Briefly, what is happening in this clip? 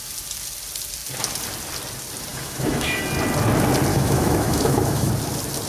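Thunder rumbling over steady rain.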